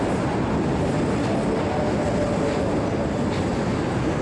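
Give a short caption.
Osaka Midosuji Line subway train pulling into the platform, its cars rolling past close by with a steady, loud noise of wheels on the rails.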